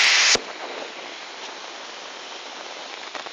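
A loud, steady rush of flooding water for about a second, then it cuts off abruptly. After that comes a much quieter hiss of steady rain with scattered drops ticking.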